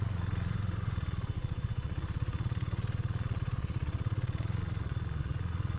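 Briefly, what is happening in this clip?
KTM 390 Duke's single-cylinder engine running steadily with a fast, even pulse as the motorcycle rides along.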